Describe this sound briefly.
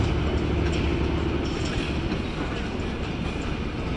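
Train running through the station.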